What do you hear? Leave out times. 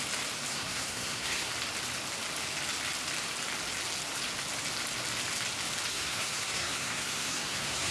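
Steady heavy rain falling on a wet paved street, a continuous hiss of falling rain and splashing drops.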